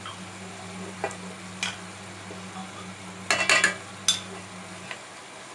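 Metal spoon clicking and scraping against a cooking pot and a jar as tomato paste is spooned in: a few sharp clicks, with a quick cluster past the middle. A low steady hum runs underneath and cuts off near the end.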